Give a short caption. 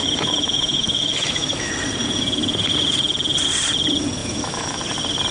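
Forest insects trilling.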